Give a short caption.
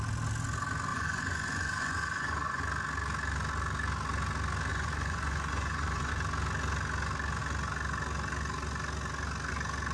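Einhell TC-SS 405E scroll saw running, its blade stroking up and down as it cuts a curve through a thick piece of wood, with a steady motor hum under the scratch of the blade in the wood.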